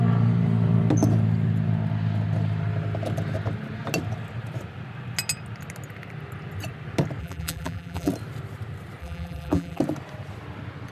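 Sharp clinks and clicks of a drinking glass, spoon and plastic sauce-bottle caps as sauces are poured and mixed, about nine scattered ticks with the loudest about a second in and near the end. Under them a low steady hum fades away over the first four seconds.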